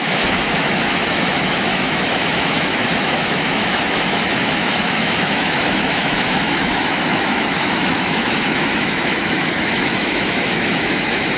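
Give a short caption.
Waterfall on a rain-swollen river: a steady rush of muddy floodwater pouring over rocks, the river running high after the rains.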